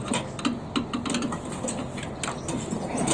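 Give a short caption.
Screwdriver working a screw out of a microwave oven's sheet-metal base plate, the screw holding the high-voltage diode's ground lead: irregular clicks and scrapes of metal on metal.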